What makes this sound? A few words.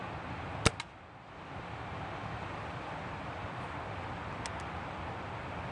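air pistol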